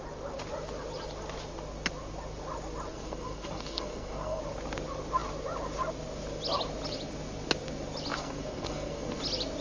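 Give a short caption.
Chickens clucking softly, with scattered short calls and rustling, over a steady low hum.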